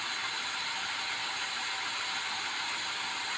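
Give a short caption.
Band sawmill running steadily between cuts, its blade spinning free, while the log carriage with a squared red meranti log is rolled along its rails with a mechanical rattle.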